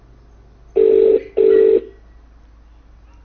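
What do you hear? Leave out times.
Phone ringback tone coming through a small portable speaker.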